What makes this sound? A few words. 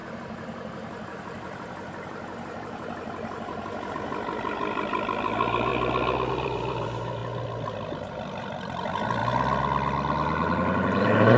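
car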